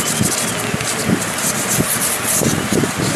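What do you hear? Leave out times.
Sandpaper rubbed by hand over the bare wood of a small rocking chair, in short, irregular scratchy strokes.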